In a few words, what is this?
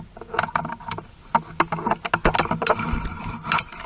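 handling noise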